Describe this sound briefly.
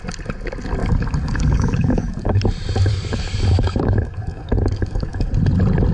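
Scuba diver breathing through a regulator underwater.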